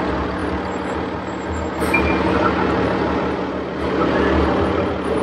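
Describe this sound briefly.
Fire engine running as it rolls slowly past, a steady low rumble.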